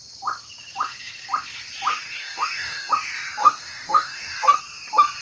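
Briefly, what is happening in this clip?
White-breasted waterhens calling.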